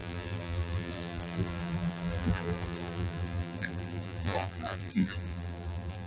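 A steady low rumble with no speech, broken about four to four and a half seconds in by a few sharp clicks and knocks from the phone being handled as its camera is switched by mistake.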